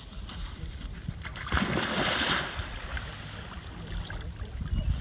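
A black retriever splashing into a pond about two seconds in, then swimming through the water.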